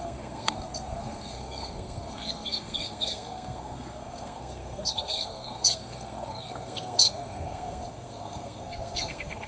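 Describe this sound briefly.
Wetland ambience: many birds calling and chirping over a dense, steady background chorus, with a high insect buzz that stops and starts.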